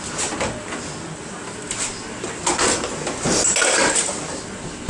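Dishes and kitchenware clinking and knocking as they are handled in an open dishwasher rack, a few light clicks at first, then a cluster of clatters about three to four seconds in.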